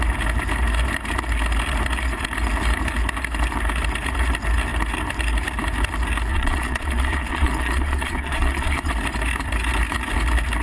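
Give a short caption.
Midget race car engine running hard on the dirt track, heard from the onboard camera in the cockpit.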